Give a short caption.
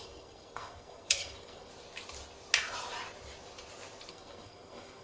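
Metal spoon stirring onions and capsicum in sauce in a wok, with a few sharp clinks of the spoon against the pan.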